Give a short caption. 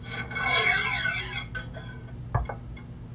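Aluminium Sony PS-X800 turntable platter being handled and set in place by hand. A knock comes first.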